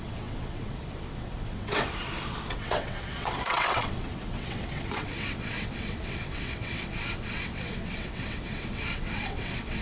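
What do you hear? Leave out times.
Lego Mindstorms NXT robot CD/DVD changer at work.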